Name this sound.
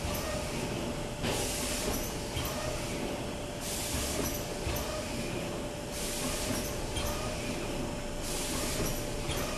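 case-making machine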